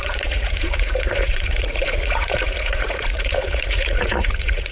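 Underwater sound over a coral reef: a steady low rumble of moving water with many scattered sharp clicks and crackles.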